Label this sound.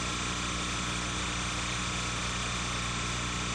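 hum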